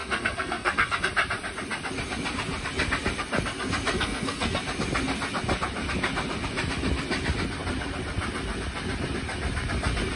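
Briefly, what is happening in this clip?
Steam-hauled passenger train running at speed, heard from an open carriage window: a steady low rumble and rattle of the wheels on the rails with wind rushing past. A fast, even beat runs through it throughout.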